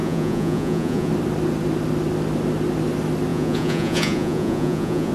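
Steady low room hum, with a brief cluster of small clicks and a scrape about three and a half seconds in: toothpicks being pushed into an avocado seed by hand.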